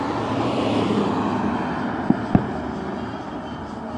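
A vehicle passing on the road, its noise swelling and fading, with two sharp firework bangs in quick succession about two and a half seconds in.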